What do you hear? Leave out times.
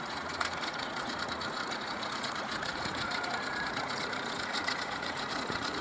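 HDX T9.8 two-stroke outboard motor running at low throttle at a distance.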